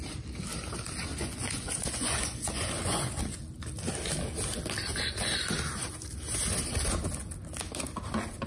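Foam packing wrap crinkling and rustling as it is pulled open by hand around a stack of plastic graded-card slabs, with scattered light clicks.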